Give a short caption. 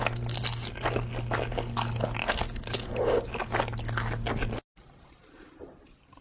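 Close-miked slurping and chewing of black bean noodles, wet and sticky clicks, with a steady low hum under them.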